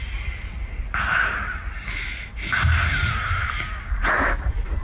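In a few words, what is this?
baby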